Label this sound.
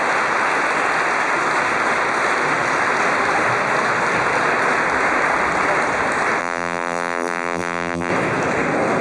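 applause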